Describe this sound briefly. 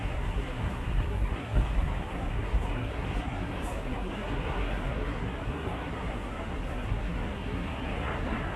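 Steady city background noise with a constant low hum, typical of distant traffic and building ventilation plant around an enclosed courtyard.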